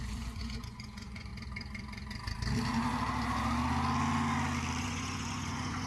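Engine of a 1972 GMC C15 pickup running as the truck pulls away, getting louder about three seconds in as it accelerates.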